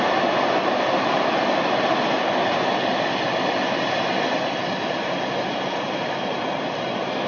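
Freight train of tank wagons rolling past, a steady noise of steel wheels running on the rails that eases off slightly in the second half.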